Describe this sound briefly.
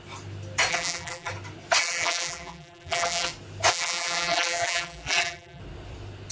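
A spatula and spoon scraping and clinking against a glass bowl as sticky chocolate-coated puffed rice is stirred and scooped. The sound comes in irregular bursts.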